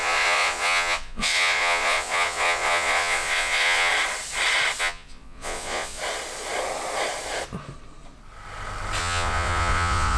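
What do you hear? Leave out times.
Airbrush spraying a gloss clear coat (Alclad Aqua Gloss): a steady hiss of air and paint, broken by about ten short pauses.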